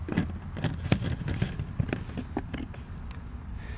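Gamma Seal screw-on lid being turned down onto a plastic 5-gallon bucket: a run of quick, irregular plastic clicks and ticks, several a second.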